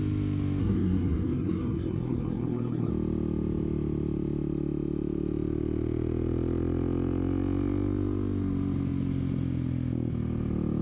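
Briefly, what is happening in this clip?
Kawasaki KLX300SM's single-cylinder engine running under way.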